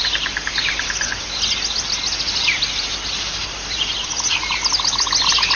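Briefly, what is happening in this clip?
Rainforest ambience.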